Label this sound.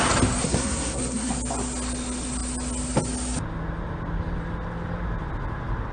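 car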